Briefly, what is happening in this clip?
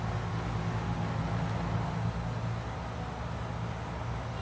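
Tracked excavator's diesel engine running steadily under load as its bucket digs into the topsoil.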